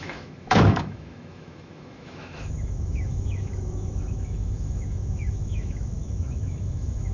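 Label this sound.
door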